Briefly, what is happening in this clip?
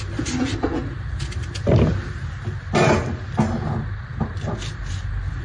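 Kitchen knife cutting and scraping a peeled bottle gourd over a plastic bowl.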